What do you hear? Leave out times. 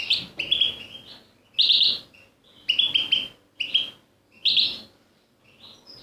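European goldfinch singing. A short twitter and a few single notes come first.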